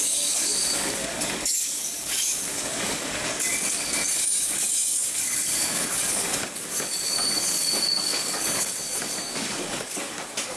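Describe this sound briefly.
Electric commuter trains running through a rail yard: a continuous rumble of wheels on the rails and switches, with high-pitched wheel squeal coming and going several times.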